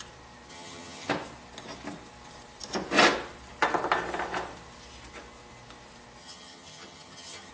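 Wrist pin being pushed and twisted by hand through the pin bores of an aluminium piston: a click about a second in, then scraping, rubbing sounds as the snug pin slides in the bore, loudest between about two and a half and four seconds in. The pin is a slightly tight fit in the bore.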